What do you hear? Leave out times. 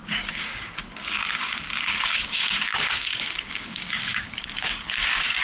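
Old wooden window frame being worked loose in its brick opening: scratchy scraping and crackling in uneven spells.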